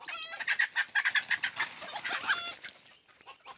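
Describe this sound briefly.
A rooster crowing.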